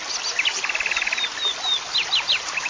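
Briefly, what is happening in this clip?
Steady rush of a forest stream, with several bursts of quick, rapid chirping calls from small wild animals.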